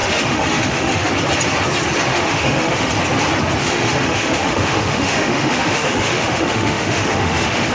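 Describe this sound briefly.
Train wheels running across a steel truss bridge, heard from inside the train.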